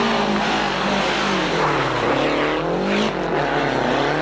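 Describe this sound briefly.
Rally car's engine at high revs as it comes in close.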